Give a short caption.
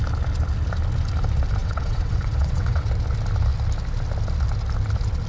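Water running into a small pond from an inlet pipe, a steady bubbling babble with many small crackles and splashes over a low rumble.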